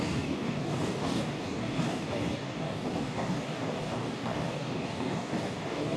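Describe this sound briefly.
A long high-speed container freight train passing through a station at speed.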